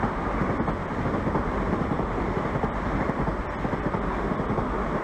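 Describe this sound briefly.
Southern electric passenger train passing through the station at speed without stopping.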